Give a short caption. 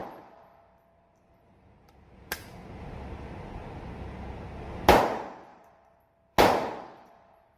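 CZ P10 C pistol in .380 ACP firing reloaded ammunition.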